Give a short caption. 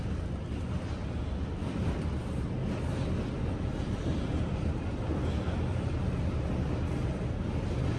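Inside an R142 subway car running through a tunnel: a loud, steady rumble of the train's wheels on the rails and of the car moving.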